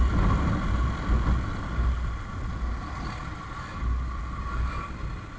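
Ride on a Yamaha R15 V3's 155 cc single-cylinder motorcycle, heard from a camera mounted on the bike: uneven wind rumble on the microphone over steady engine and road noise at low speed. The rumble is strongest near the start and again about four seconds in.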